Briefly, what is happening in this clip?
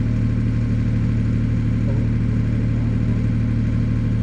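Valach R5-420 five-cylinder radial engine of a large scale model airplane idling steadily.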